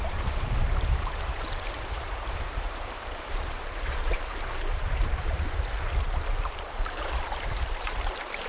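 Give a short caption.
Steady rush of a river current.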